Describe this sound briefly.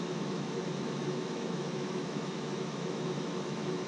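Steady, even hiss with a faint steady hum underneath, unchanging throughout, of the kind a running fan makes.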